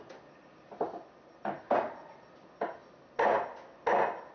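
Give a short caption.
Irregular clatter of sharp knocks and clinks, each with a short ring, from dishes and utensils being handled.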